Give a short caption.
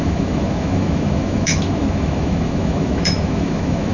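Steel toenail nippers snipping a toenail.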